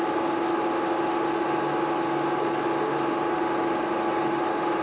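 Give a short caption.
Film projector running: a steady whirring hum with a constant low tone and a fainter higher one.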